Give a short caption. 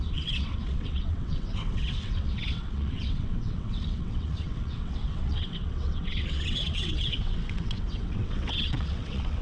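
Small birds chirping.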